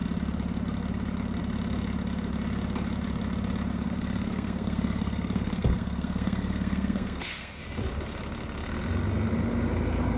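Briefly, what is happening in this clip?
Seagrave tower ladder fire truck's diesel engine idling steadily.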